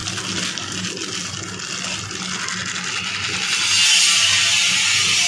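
Gram flour being sifted through a steel mesh sieve: a dry, rustling hiss of flour on the wire mesh that grows louder about three and a half seconds in.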